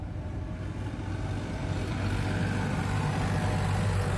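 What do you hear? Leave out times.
Diesel engines running.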